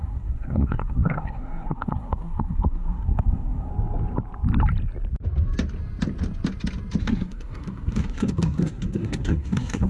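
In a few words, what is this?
fish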